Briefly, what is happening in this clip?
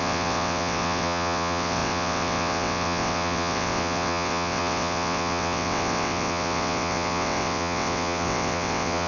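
Steady rush of a wide, curtain-like waterfall about 10 m high pouring into a shallow plunge pool.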